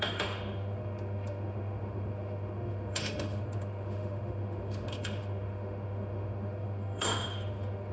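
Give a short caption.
Metal ladle clinking against a stainless steel mixing bowl and ceramic ramekins as custard mixture is ladled out: a handful of sharp clinks.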